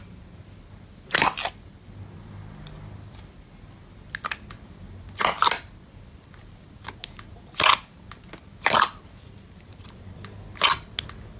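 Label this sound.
slime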